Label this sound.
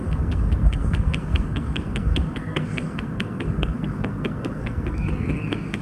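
clicks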